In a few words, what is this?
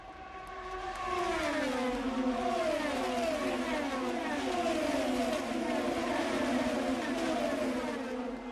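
race car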